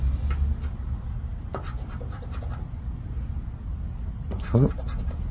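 A scratch-off lottery ticket is scratched with a poker-chip scratcher, in short, scattered scrapes as the latex coating comes off the card.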